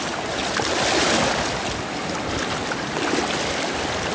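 Shallow ocean surf washing around the legs, a steady rush of water with a wave surging up louder about one and a half seconds in.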